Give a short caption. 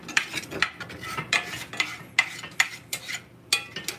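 Metal spatula scraping and stirring thick gravy around a cast-iron skillet: a run of irregular scrapes and clinks of metal on iron.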